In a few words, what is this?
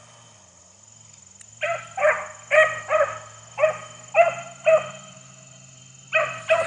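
beagle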